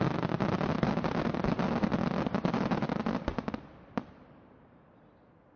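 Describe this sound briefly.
Finale starmine barrage of aerial fireworks.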